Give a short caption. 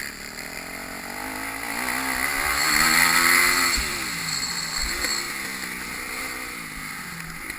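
Kawasaki KX250F four-stroke single-cylinder motocross engine heard from on board while riding, revving up and down repeatedly as the throttle opens and closes.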